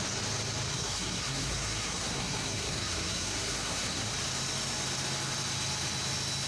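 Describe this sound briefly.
Norfolk Southern diesel locomotives and train approaching and passing.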